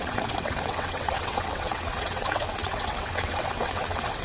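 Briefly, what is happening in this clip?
A steady hissing, trickling noise like flowing water, with an occasional faint click.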